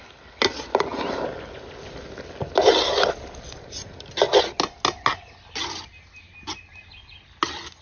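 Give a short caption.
Metal spoon and knife stirring cooked rice and chicken in a metal pot.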